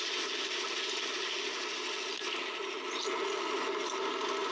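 Bench drill press running with an SU carburettor dashpot spinning in its chuck while sandpaper is held against it: a steady motor hum under a hissing scrape of abrasive on the metal, with a faint click about two and a half seconds in.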